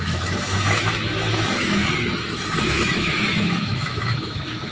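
Namak pare dough pieces deep-frying in hot oil, a steady sizzle with a low hum underneath.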